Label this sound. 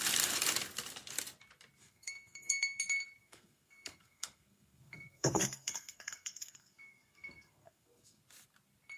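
paper, bells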